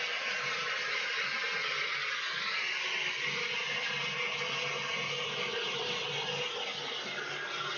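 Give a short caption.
Handheld hair dryer blowing steadily: a rush of air with a constant motor hum beneath it.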